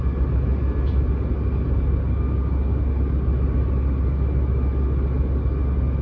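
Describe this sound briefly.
Steady low background rumble.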